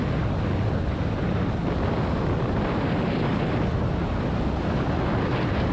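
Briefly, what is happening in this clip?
Suzuki DR650RSE single-cylinder four-stroke engine running as the motorcycle rides along, mixed with wind rushing over the microphone.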